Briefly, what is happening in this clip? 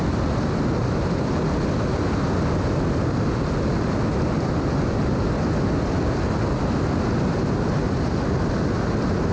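Fountain 47 powerboat running fast across open water: the steady rush of its triple Mercury 1350 engines blended with wind and water noise over the bow, unchanging throughout.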